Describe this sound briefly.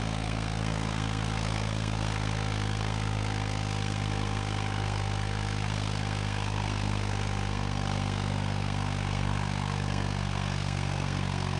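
A Farmtrac tractor's diesel engine runs steadily at a constant loud level.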